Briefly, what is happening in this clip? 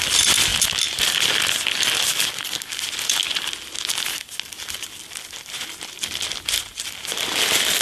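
Crinkling and rustling of a Big Agnes Fly Creek HV UL1 ultralight tent's thin nylon fabric and its stuff sack as they are handled, with scattered sharp clicks.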